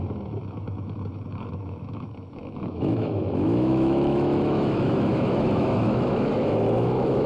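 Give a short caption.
Motorcycle engines revving up and down in repeated surges.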